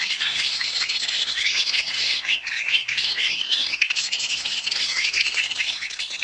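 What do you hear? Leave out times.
Bird-luring recording (pikat MP3) of many small birds chattering and calling at once, a dense, noisy din of quick high-pitched chirps and whistles.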